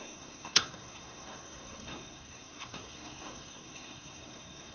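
Fluke 18B+ multimeter's rotary selector dial clicking as it is turned to a new range: one sharp click about a second in, then a few fainter clicks, over a faint steady high-pitched tone.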